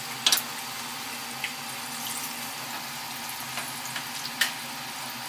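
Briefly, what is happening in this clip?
Battered Oreo cookies sizzling steadily in a deep fryer's hot oil, over a low steady hum. A few sharp taps stand out.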